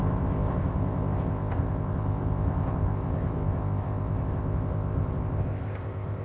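Fireground location sound: a steady low rumble of running fire engines and pumps with a noisy hiss over it. It drops in level and turns duller about five and a half seconds in.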